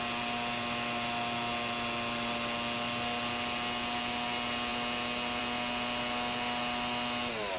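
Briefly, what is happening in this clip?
Homelite 25cc two-stroke engine, converted for an RC airplane and swinging an 18x6 propeller, running steadily at full throttle.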